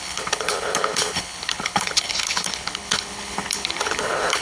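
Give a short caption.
Scattered sharp clicks and clacks of metal parts and tools being handled while a Winchester Model 1903 .22 rifle is taken apart.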